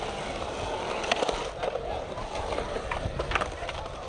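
Skateboard wheels rolling over the concrete of a skate-park bowl, a steady rumble broken by a few sharp clacks of boards, one about one and a half seconds in and two close together near the end.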